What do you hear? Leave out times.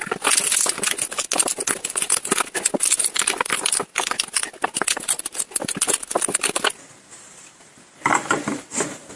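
LEGO plastic bricks clicking and rattling as they are handled and pressed together.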